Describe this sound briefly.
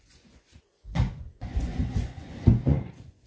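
Bumping and rubbing handling noise in several irregular bursts.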